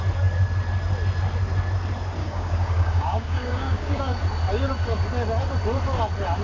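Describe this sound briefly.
Street ambience.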